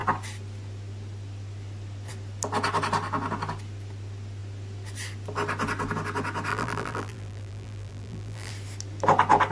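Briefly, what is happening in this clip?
A coin scratching the scratch-off coating from a lottery scratchcard, in six short bouts of rapid strokes with pauses between them, over a steady low hum.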